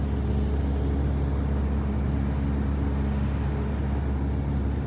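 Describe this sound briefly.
Steady engine and propeller drone of a light high-wing propeller aircraft in cruise, heard inside the cabin: a constant low hum with a layer of rushing noise and no change in pitch.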